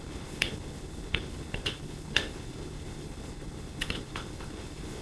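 Hand screwdriver clicking and tapping against screws and a metal drawer slide as the slide is screwed onto a wire bottle-rack frame: scattered sharp clicks, three of them close together near the middle.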